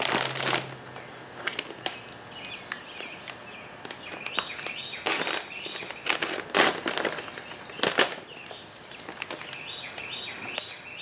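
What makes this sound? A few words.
plastic bag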